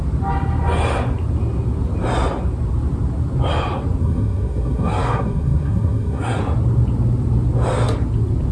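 A man's breaths, six in a row about one every second and a half, over a steady low hum.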